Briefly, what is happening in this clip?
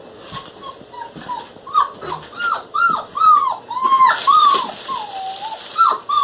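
A dog whining.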